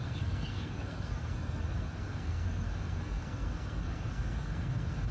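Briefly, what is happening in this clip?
Steady low rumble of outdoor background noise.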